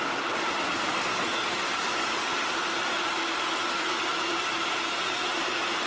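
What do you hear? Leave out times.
A Class 66/77 diesel freight locomotive, with its EMD two-stroke engine, approaches and grows steadily louder.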